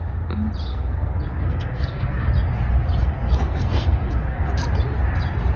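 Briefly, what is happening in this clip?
Small birds chirping in short, scattered high notes over a faint low rumble.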